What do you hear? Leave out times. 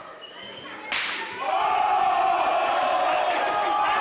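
A crowd is shouting and whooping.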